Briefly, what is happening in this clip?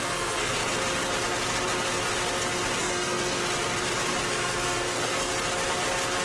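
Steady running of corn-harvesting machinery heard from inside a tractor cab: the tractor engine and a self-propelled forage harvester chopping corn alongside, a constant drone with a held whine of several tones over it.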